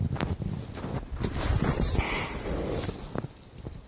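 Footsteps crunching through dry leaf litter and brush, with a few sharp snaps of twigs, loudest in the middle.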